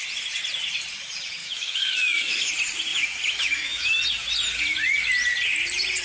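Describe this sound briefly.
Many birds singing and chirping together.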